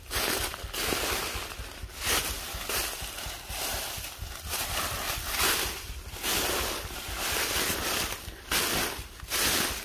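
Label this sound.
footsteps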